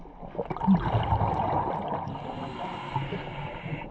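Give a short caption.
A scuba diver breathing through a regulator, heard underwater.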